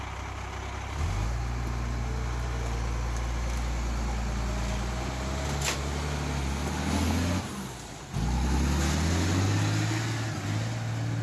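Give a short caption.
Mercedes-Benz truck's diesel engine labouring through mud.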